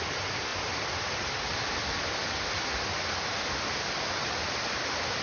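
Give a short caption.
Steady, even rushing noise of a waterfall's falling water, the fall running low outside the rainy season.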